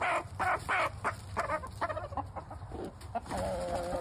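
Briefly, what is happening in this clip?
Backyard chickens during a rooster mounting a hen.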